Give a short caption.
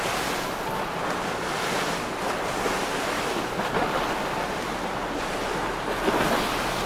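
Steady rush of wind on the microphone mixed with the wash of river water around moored boats, swelling and easing a little, with a faint low steady hum underneath.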